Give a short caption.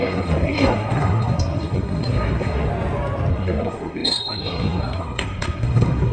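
A basketball bouncing on a gym floor during play, with short impacts scattered through, over the calls and chatter of players and spectators in an echoing gym.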